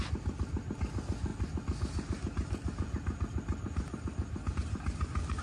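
An engine idling nearby, a fast, even low thudding that holds steady.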